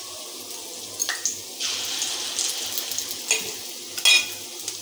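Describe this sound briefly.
Moong dal batter fritters deep-frying in hot oil in a kadhai: a steady sizzle broken by a handful of sharp cracks.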